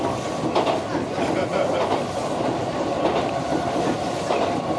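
Keihan electric train running over a steel truss bridge, heard from inside the driver's cab: a steady rumble of wheels on rail, with a few clacks as the wheels pass over rail joints.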